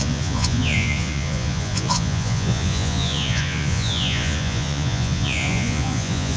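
Four short whistle-like animal calls, each falling in pitch, spread over a few seconds, over a steady low outdoor rumble with a few faint clicks.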